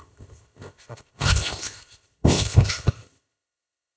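Stainless steel potato ricer clanking and rattling as it is handled and its hinged handles worked, in two short bursts of sharp metallic clatter. The sound cuts off suddenly near the end.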